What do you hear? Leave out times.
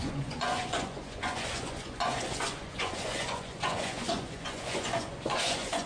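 Costaleros' footsteps under a Holy Week paso: quiet, irregular scraping and clicking as the bearers shuffle it forward in short steps.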